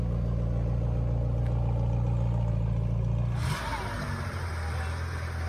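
A supercar's engine running with a steady deep drone. About four seconds in, it gives way abruptly to the rougher, lower-pitched engine of a classic air-cooled Porsche as it moves slowly off.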